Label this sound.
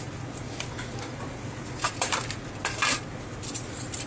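tape handling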